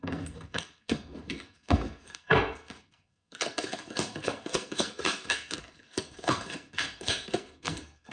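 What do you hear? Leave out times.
A deck of oracle cards being shuffled by hand. A couple of soft knocks.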